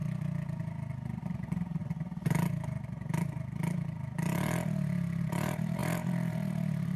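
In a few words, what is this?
scooter exhaust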